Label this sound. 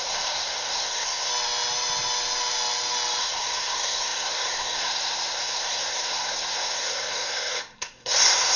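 cordless drill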